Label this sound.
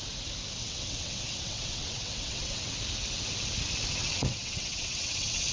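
insects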